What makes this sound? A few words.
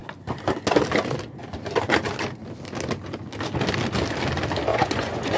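plastic bag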